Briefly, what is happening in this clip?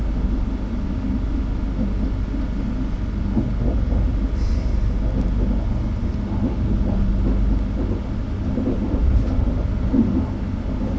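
Inside a Trenord TAF electric multiple unit running along the line: steady low rumble of the wheels on the rails, with a few faint clicks.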